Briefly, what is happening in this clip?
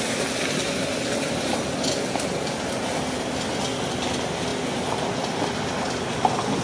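Steady outdoor background noise with a faint low hum, like distant traffic.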